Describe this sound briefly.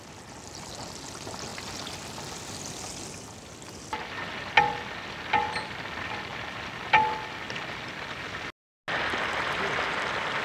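Hot oil sizzling steadily around whole chickens deep-frying in a large pan.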